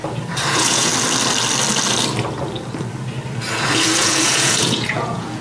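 Water from the tap running into a yellow bathroom sink in two short spells, each about a second and a half, as the faucet is turned on and off twice.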